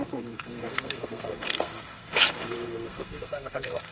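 Voices talking in the background, with one short scraping rustle a little past halfway.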